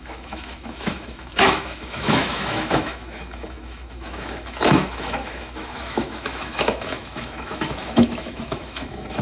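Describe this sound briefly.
Cardboard box and paper being handled: irregular rustles, scrapes and knocks as flaps and sheets are pulled and moved.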